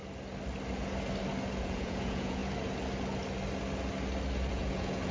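A steady machine hum: one constant low tone over an even rumble, with no change in speed or pitch.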